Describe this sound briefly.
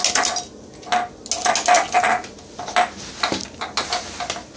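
Pet rabbit nosing and scrabbling among glass jars on a ceramic tile floor, making runs of quick clicks and light glassy clinks.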